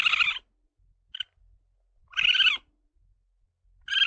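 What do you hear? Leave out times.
Asian palm civet calls, played back as a hunting lure.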